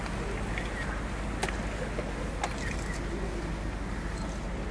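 A full stadium crowd holding a minute's silence: a steady low background hush, with two faint clicks about a second apart in the middle.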